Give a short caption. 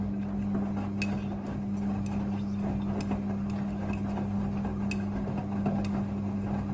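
Midea front-loading washing machine turning its drum during the rinse: a steady motor hum under the swish of wet clothes and water tumbling, with scattered light clicks.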